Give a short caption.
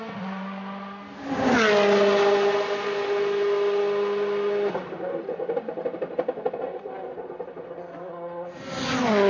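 2014 Citroën C-Elysée WTCC race car's 1.6-litre turbocharged four-cylinder engine running on track.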